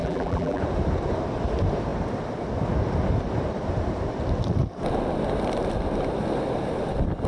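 Hurricane-force wind battering the microphone with irregular low buffeting, over a dense rush of wind and rain. The sound dips briefly about four and a half seconds in.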